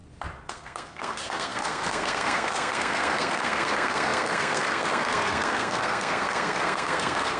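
Audience applauding: a few scattered claps about half a second in that quickly swell into full, steady applause from a large seated crowd.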